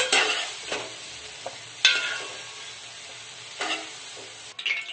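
Soaked soya chunks sizzling as they fry in oil in a kadai, with a spatula scraping and stirring them against the pan three times. The sizzling cuts off suddenly near the end.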